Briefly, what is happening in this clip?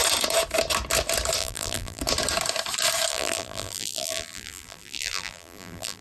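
Plastic gummy-candy wrappers crinkling and clicking as they are handled.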